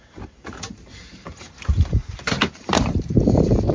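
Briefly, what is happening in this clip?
Footsteps and knocks as someone moves through and steps out of a derelict RV. A few faint clicks come first.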